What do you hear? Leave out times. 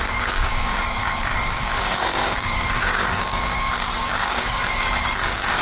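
Electric hand mixer running steadily, its beaters whipping Milo, sugar and hot water into a thick dalgona foam in a bowl, with now and then a knock of the beaters against the bowl.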